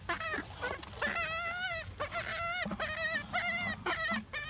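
Young long-tailed macaque crying: a rapid series of high-pitched, wavering, bleat-like cries, about ten in all, the longest just over a second in.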